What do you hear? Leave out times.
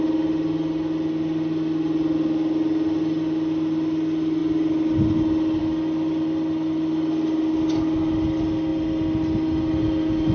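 Electric ATV winch motor running steadily with a constant whine, paying out cable under the load of an aluminium boat being lowered from a truck rack. A few low knocks sound briefly.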